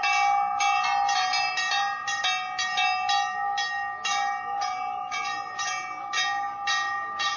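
Large brass temple bells struck again and again by worshippers, about two strikes a second at an uneven pace. Several bell tones overlap and ring on between the strikes.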